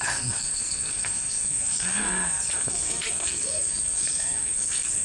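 Night insects, crickets, chirring steadily in one high-pitched trill.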